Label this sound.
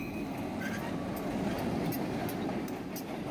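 train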